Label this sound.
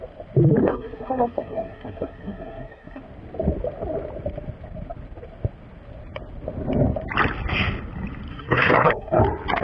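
bubbles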